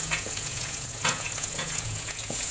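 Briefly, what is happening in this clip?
Chopped onion sizzling as it goes into hot oil over tempered mustard seeds, dals and peanuts.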